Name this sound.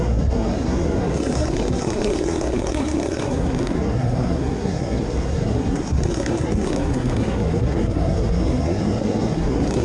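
fishing reel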